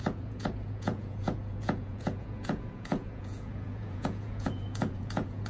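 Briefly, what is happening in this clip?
Cleaver chopping spring onions on a wooden cutting board.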